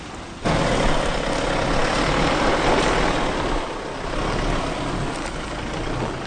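Toyota Fortuner's 2.8-litre four-cylinder turbo-diesel engine running under load as the SUV climbs a dirt rise close to the microphone, with a loud rushing noise over it. The sound comes in suddenly about half a second in and eases off near the end.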